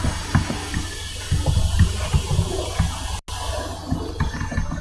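Computer keyboard typing: irregular keystroke clicks over a steady background hiss and hum. The sound drops out for an instant about three and a half seconds in.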